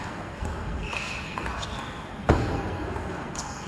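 Table tennis rally in a hall. A ping-pong ball is struck with one sharp, loud crack about two and a half seconds in, with a few brief high squeaks of shoes on the court floor before it.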